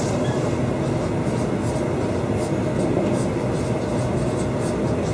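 Marker writing on a whiteboard: a run of short, scratchy strokes over a steady low background hum.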